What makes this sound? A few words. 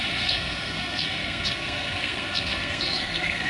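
birds and train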